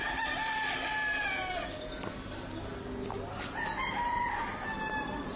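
Rooster crowing: one long crow that falls away at its end, then a second, shorter crow about three and a half seconds in.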